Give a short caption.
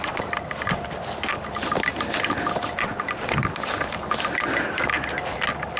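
Footsteps and rustling through short field grass as the camera is carried, irregular and uneven.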